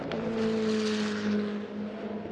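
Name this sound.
engine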